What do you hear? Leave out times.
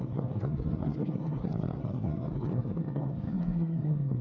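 Yamaha FJ sidecar's inline-four engine pulling hard, heard from on board.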